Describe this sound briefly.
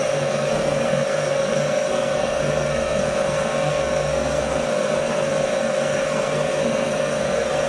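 Milling machine running.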